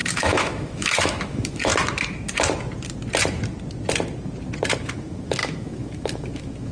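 Footsteps walking away, about one step every three-quarters of a second, growing fainter until they fade out near the end.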